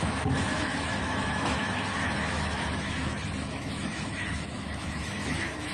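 Gloved hands kneading and patting soft mashed-potato dough on a wooden cutting board, over a steady background hum, with one sharp thump on the board about half a second in.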